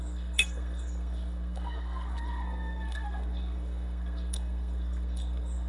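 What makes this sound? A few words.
rooster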